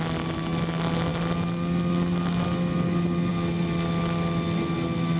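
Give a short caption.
Twin brushless electric motors spinning 10x6 propellers on a foam-board RC plane, heard from a camera mounted between them in flight: a steady, even drone with rushing wind.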